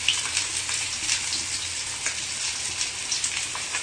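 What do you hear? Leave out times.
Rava-coated pomfret shallow-frying in hot oil in a cast iron pan: a steady sizzle with many small crackles and pops.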